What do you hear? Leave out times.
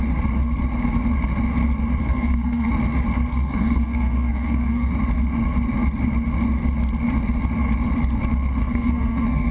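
Steady wind and road rumble on a GoPro action camera riding along on a road bicycle at speed.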